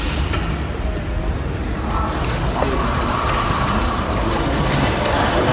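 Steady hum of a large indoor terminal hall with faint distant voices.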